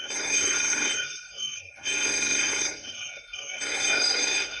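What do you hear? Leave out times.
Electric fire alarm bell, driven by the Napco GEM P-801 panel's bell output, ringing in repeated bursts during a fire alarm.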